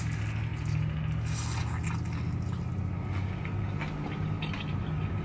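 Wet, close mouth sounds of someone eating an egg roll: scattered slurps and licks, over a steady low hum.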